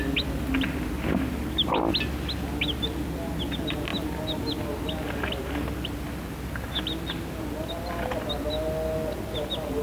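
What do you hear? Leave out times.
Baby chicks peeping: many short, high peeps throughout.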